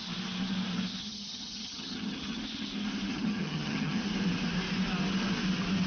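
Bombardier jet ski's engine running steadily at speed, a constant drone under the rushing hiss of spray and wind on the craft-mounted microphone. Shortly before the end the sound cuts abruptly to a quieter, different drone.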